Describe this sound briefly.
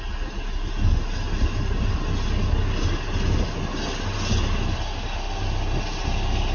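Motor grader's diesel engine running while its blade scrapes and pushes loose gravel, a continuous grinding rumble.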